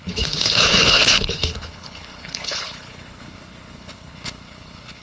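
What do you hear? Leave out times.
A hooked bream splashing at the surface of a stream while being played in.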